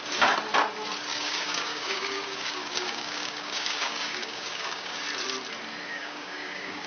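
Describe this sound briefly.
Kitchen handling sounds.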